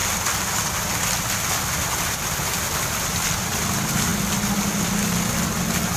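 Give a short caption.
Steady outdoor noise: wind rumbling and buffeting on the microphone over a constant hiss.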